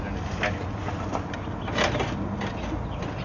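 Steady low hum of an idling engine, with a few faint clicks and knocks as the planter's parallel-link arm is rocked to check its play, which is slight.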